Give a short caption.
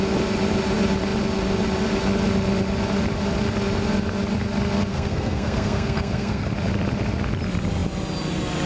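DJI Phantom quadcopter's electric motors and propellers humming steadily in flight.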